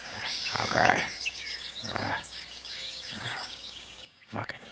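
Woodland birds chirping and calling, with three louder rustling noises about one, two and three and a half seconds in. Near the end the outdoor background cuts off abruptly, and a few sharp clicks follow.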